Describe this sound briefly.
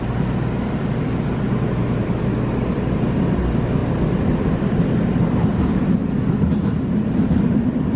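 MAX light-rail train pulling into the platform and running past.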